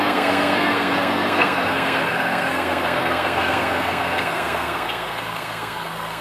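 F130 tractor's engine running steadily under load while it pulls a combination tillage implement through ploughed soil, growing fainter over the last two seconds as it moves away.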